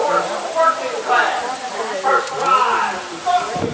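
Indistinct talking by people near the microphone, with no clear words.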